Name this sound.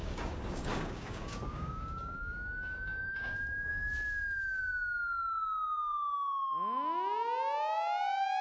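siren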